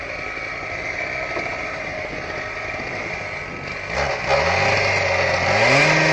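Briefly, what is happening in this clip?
Handheld power saw with a masonry blade cutting into a brick wall, running at full speed.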